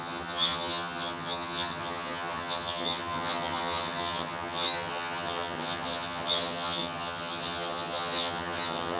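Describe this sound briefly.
Small songbirds chirping over steady background noise.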